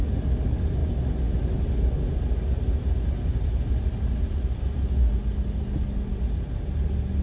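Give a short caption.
Cabin noise of an Embraer 190 airliner taxiing after landing.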